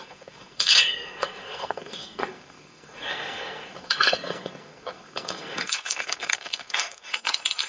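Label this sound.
screws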